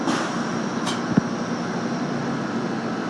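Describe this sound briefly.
R160 subway train running on elevated tracks: a steady rumble of wheels on rail with a low steady hum and a few sharp clicks.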